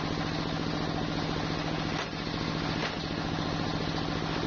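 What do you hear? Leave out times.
Stationary diesel engine running steadily, driving a homemade table circular saw whose blade spins freely with no cut.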